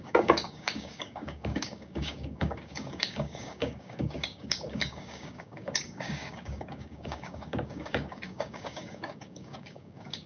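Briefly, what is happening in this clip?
A person chewing and biting mouthfuls of boiled smoked pork, innards and rice, with wet mouth sounds and irregular sharp clicks and crunches.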